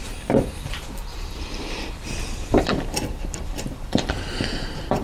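A few faint, scattered clicks and knocks of metal track links, pin and washer being handled on a model tank track, the sharpest about two and a half seconds in.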